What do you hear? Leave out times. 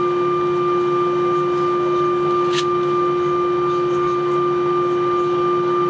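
Airbus A321 cabin noise while taxiing on the ground: the engines at taxi idle make a steady hum with a constant whine that does not change pitch.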